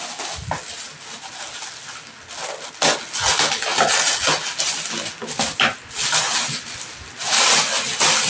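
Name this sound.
plastic packaging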